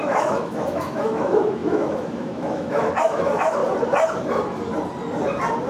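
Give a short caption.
Many shelter dogs barking and yipping at once in their kennels: a constant, overlapping hubbub with no pause.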